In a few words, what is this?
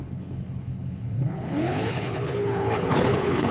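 car engine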